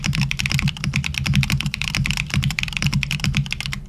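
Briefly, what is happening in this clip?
Fast, continuous typing on a Jalter60 prototype 60% custom mechanical keyboard fitted with stock KNC Keys Green Jacket tactile switches and NicePBT PBT keycaps.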